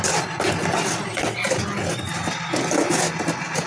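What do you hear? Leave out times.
Scissors snipping through a thin cardboard box in irregular crunching cuts, with the box rustling as it is turned in the hands. A low steady hum runs underneath.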